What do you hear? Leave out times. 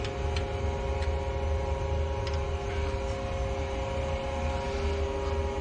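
A steady low hum with a few small clicks of fittings being handled.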